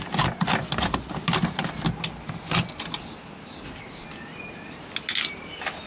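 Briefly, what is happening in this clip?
Quick, irregular light clicks and rattles of a long screwdriver bit holder turning a screw out of a car's plastic engine undertray and the loose screw being caught in the fingers.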